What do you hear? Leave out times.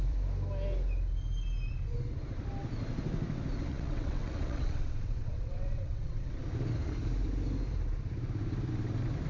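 Motorcycle tricycle running along a street, heard from inside its passenger sidecar: a steady low engine and road rumble.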